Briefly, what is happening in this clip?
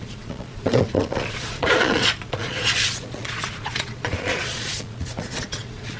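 Hands and a plastic card rubbing and scraping over glued fabric and paper on a tabletop, with irregular clicks and knocks as the piece is handled and turned over.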